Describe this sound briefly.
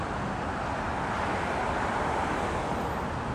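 Steady rolling rumble of a BNSF coal train's cars passing on the rails, an even noise with no horn or squeal standing out.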